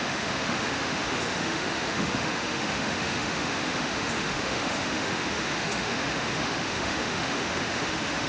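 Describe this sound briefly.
Brooks Falls waterfall: white water pouring over the falls in a steady, even rush.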